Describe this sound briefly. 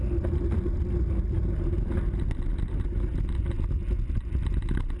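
Steady wind buffeting on the microphone of a camera moving fast along a forest track, with rough rumbling noise.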